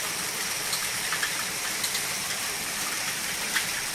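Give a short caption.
Heavy downpour mixed with hail: a steady dense hiss with scattered sharp ticks of hailstones striking.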